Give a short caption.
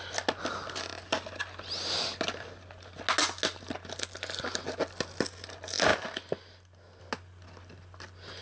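A cardboard candy box being torn open by hand: tearing, rustling and crinkling of card and wrapping.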